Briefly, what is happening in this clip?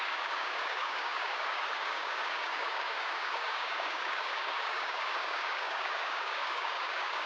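Small woodland stream running in a short cascade over rocks: a steady, unchanging rush of water.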